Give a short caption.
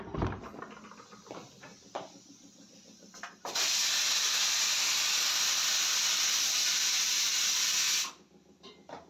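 A pressure cooker venting a jet of steam.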